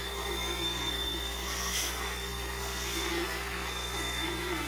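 Shop vacuum running steadily with a constant high whine, its hose nozzle sucking up milling chips and dust from a freshly cut pocket, with a few brief rattles of debris being drawn in.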